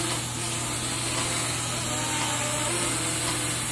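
Syma X11 mini quadcopter's small motors and propellers running steadily in flight, a thin mosquito-like buzz over a steady hiss, with its battery nearly flat.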